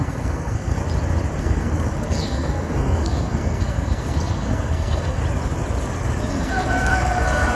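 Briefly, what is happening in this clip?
Small motorcycle engine running at low speed as the learner rides it around the cones and pulls up to a stop.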